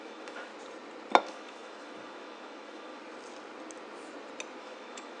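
A sharp clack about a second in as a piece of broken chocolate cookie is set down on a plate, with a few small ticks later, over a faint steady hiss.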